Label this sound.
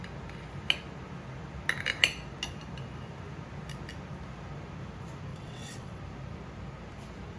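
utensil on plate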